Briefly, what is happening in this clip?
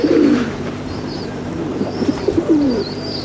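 Domestic pigeons cooing over and over in a flock, low warbling calls overlapping one another.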